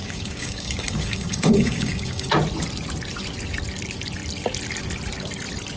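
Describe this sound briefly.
Steady trickle of water.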